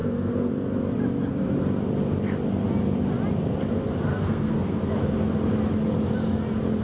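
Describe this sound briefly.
Steady road traffic noise.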